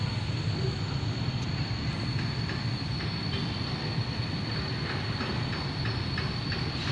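Steady rumbling background noise with a constant thin high-pitched whine, and faint scattered scratches and ticks.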